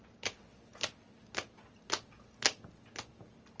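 A stack of plastic-sleeved trading cards being flipped through one at a time, a sharp click each time a card is slid off the stack, seven in all at about two a second.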